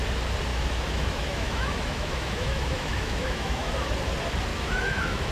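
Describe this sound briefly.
Steady rushing of a small waterfall pouring over rocks into a pool.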